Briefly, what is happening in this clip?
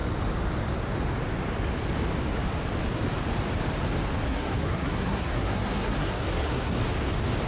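Creek water pouring over small waterfalls and cascades, a steady loud rush of falling water.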